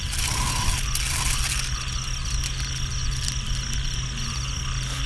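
Night chorus of frogs and insects, a steady high trilling, over a steady low drone.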